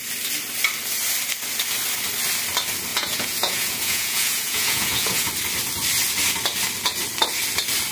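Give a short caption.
Rice, onion and bean sprouts sizzling in a hand-hammered wok while a metal spatula scrapes and clanks against the pan as the food is stir-fried.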